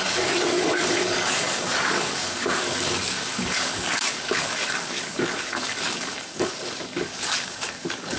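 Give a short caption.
A faint steady hiss.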